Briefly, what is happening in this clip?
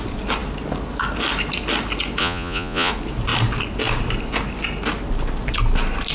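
A person chewing and biting food close to the microphone, with many short crisp crunches and wet mouth clicks scattered irregularly.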